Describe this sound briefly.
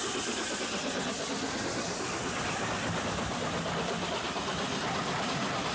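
LNER A4 Pacific steam locomotive passing close with its train.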